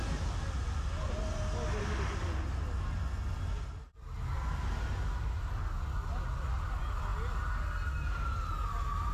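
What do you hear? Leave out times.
Staged earthquake effect on a studio-tour set.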